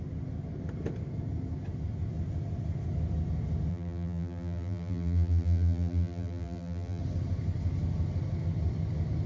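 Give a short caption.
Truck engine idling steadily.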